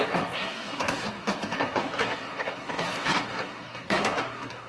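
Aluminium airframe parts of a kit-plane fuselage clicking, tapping and knocking as a cabin side's longeron extrusion is worked into place, with louder knocks about four seconds in.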